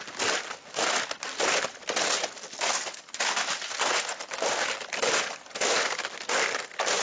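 Boots crunching over icy snow in steady walking steps, about two a second.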